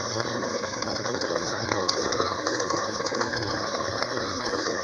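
Shredded carrots and sugar syrup for carrot jam bubbling in a steel pot, a steady fine crackle of many small bubbles popping.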